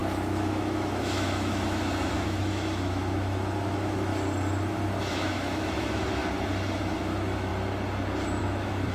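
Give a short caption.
Plasser & Theurer Dynamic Tamping Express track tamping machine working along the line.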